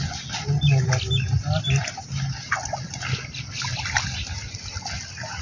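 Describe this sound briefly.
Water splashing and dripping as a fishing net is hauled through shallow water, with short pitched calls here and there and a steady low hum underneath.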